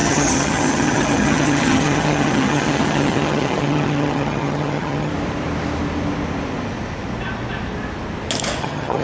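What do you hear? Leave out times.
An engine running steadily, its pitch slowly rising and falling.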